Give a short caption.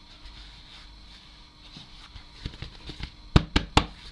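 Cardboard packaging being handled: a foam insert is fitted back into its box with light rustling and scraping.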